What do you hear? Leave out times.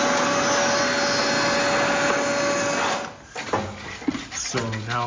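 An air blower running steadily with a whine, blasting dust and debris out of a stone-wall opening where a rotted wooden lintel was removed.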